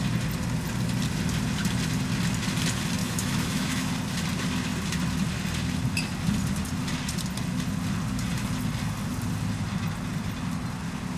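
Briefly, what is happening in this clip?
Tractor's diesel engine running steadily.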